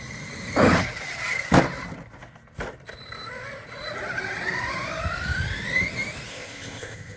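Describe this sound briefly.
Electric RC monster truck's motor whining, rising in pitch each time it accelerates.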